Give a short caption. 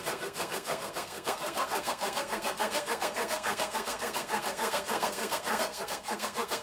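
Hand saw cutting into a wooden board with quick back-and-forth strokes.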